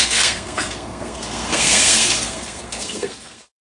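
Kitchen sink tap running, the water splashing unevenly over raw chicken tenderloins being rinsed, with several louder gushes; it cuts off abruptly about three seconds in.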